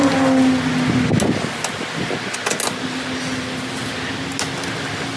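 A few sharp metal clicks and knocks from hands fitting a mirror bracket on the truck cab, the loudest about a second in, over a steady low hum that fades and comes back about halfway through.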